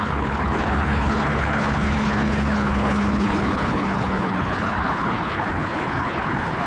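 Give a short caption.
Alstom Citadis 403 tram passing close by through a curve: steady rolling noise with the low hum of its traction motors slowly shifting in pitch.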